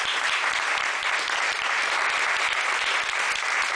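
Audience applauding: many people clapping, breaking out at once and going on steadily.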